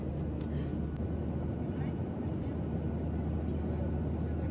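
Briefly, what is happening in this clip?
Steady low drone of a jet airliner's engines heard from inside the passenger cabin, with passengers' voices faintly in the background.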